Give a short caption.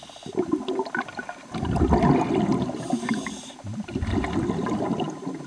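A diver breathing underwater through a scuba regulator.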